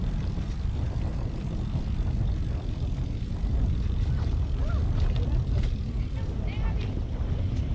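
Steady low rumble of wind buffeting the microphone of a camera moving along a paved path, with faint voices heard briefly as it passes a group of people.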